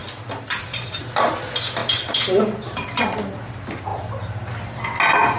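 Spoons clinking and scraping against plates and bowls during a meal, in scattered short clinks with one louder clatter about four and a half seconds in.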